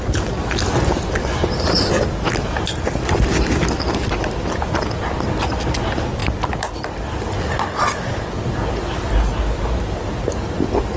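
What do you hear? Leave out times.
Close-miked chewing and mouth sounds of someone eating instant noodles, a steady run of short wet clicks.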